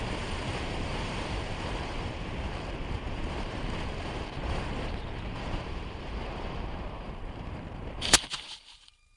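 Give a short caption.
Steady wind rush over the onboard camera of an electric RC Stryker flying wing gliding with its motor dead after an engine failure.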